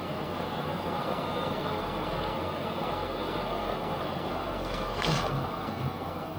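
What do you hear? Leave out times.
Steady mechanical hum and hiss of the machinery inside a deep-sea submersible's cabin.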